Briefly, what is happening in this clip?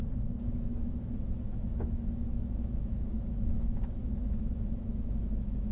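Steady engine drone and road rumble of a moving vehicle heard from inside the cab, with a low hum held at one pitch.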